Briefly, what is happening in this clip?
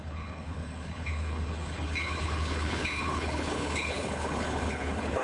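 CSX freight train passing close by: the diesel locomotives' engine rumble grows louder as they approach and go past.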